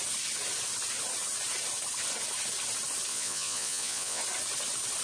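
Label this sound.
water tap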